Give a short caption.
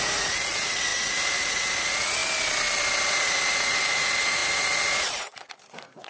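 Power drill running under load, boring a 400 mm bit down into a concrete footing.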